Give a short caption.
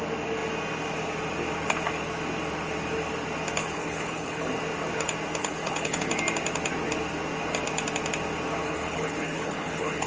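Computer mouse clicks: scattered single clicks.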